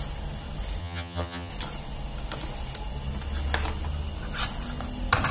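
A cat nosing and dragging plastic 3D glasses across a laminate floor: a few faint, scattered clicks and taps, the sharpest about four and a half seconds in, over a low room hum.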